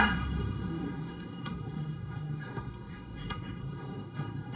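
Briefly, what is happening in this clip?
Light scattered clicks and ticks of a thin metal rod being poked into the gap beside a van's sliding-door outside handle.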